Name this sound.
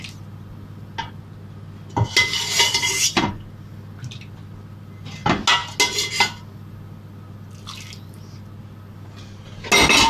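ladle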